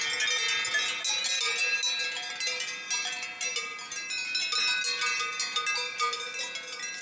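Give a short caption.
Many cowbells ringing irregularly and overlapping, as a herd of cows moves and grazes.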